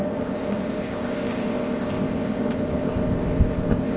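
Steady machinery hum with several fixed pitches over a constant low rumble, unchanging throughout.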